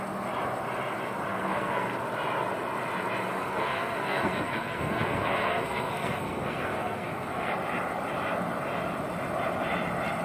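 Learjet twin turbofan jet on landing approach: a steady, fairly faint jet rush with a thin high engine whine.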